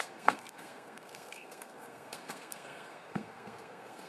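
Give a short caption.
A small axe chopping a dry, gnarled log for firewood: sharp single blows at irregular intervals, sometimes two or three close together.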